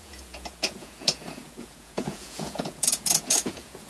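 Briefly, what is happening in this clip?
Hand tools and metal parts of a small 3 hp engine clicking and rasping in irregular short bursts during reassembly.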